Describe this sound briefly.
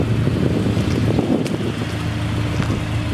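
Honda S2000's 2.0-litre four-cylinder idling steadily through a Berk high-flow cat and Invidia N1 cat-back exhaust, a loud, even low drone with no revving.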